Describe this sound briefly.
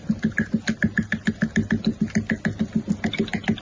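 Vinegar pouring in a thin stream from a bottle's flip-top pour cap into a glass jar of garlic, ginger and peppercorns.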